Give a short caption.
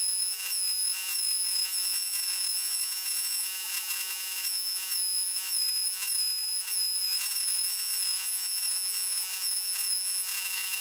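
Makita compact router spinning in a router table.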